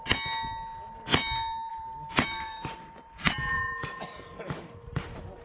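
Five gunshots about a second apart, each followed by the ringing of a hit steel target, in a cowboy action shooting stage.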